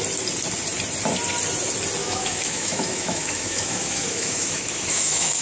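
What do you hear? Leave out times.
Sliced onions sizzling in hot oil in a karahi, stirred with a silicone spatula that scrapes and taps against the pan.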